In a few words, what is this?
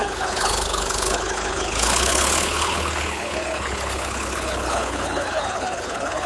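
tractor engine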